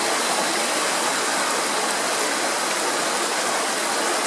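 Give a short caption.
Shallow mountain stream rushing over rocks in white-water riffles: a steady, even rush of water.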